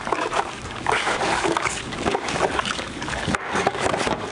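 Hands squishing and turning marinated bison rib pieces in a disposable aluminium foil pan: wet squelching with irregular crackles.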